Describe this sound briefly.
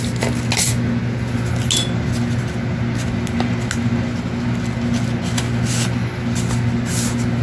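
Light rustles, taps and clicks of hands handling paper journal pages and a small glossy embellishment tile, over a steady low electrical hum.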